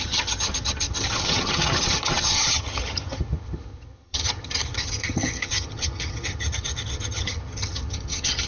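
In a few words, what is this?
sandpaper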